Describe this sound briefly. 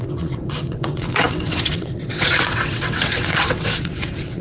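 Paper banknotes and laminated cash envelopes rustling and crinkling as they are handled in a ring binder, with a few sharp ticks and snaps.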